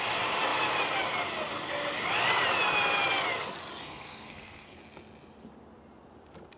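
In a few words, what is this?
drill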